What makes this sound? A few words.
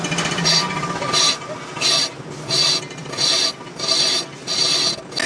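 rasping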